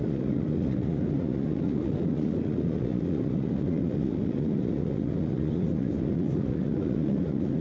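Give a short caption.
Steady cabin noise of a Boeing 737-800 in flight: the CFM56 engines and the airflow heard from inside the cabin as an even, low rumble.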